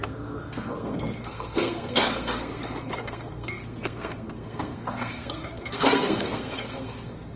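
A spoon and chopsticks clinking and scraping against a soup bowl while eating pho, a few separate knocks with the loudest about five and a half seconds in, along with sips of broth from the spoon.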